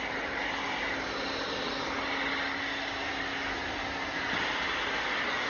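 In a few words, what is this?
hair dryer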